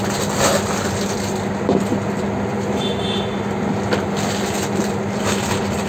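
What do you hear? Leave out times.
Stainless steel mixer-grinder jars being handled and set down on a tabletop: about five sharp clunks.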